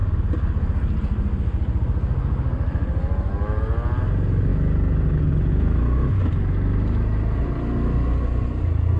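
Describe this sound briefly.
Onboard sound of sport motorcycles being ridden, with wind and road noise.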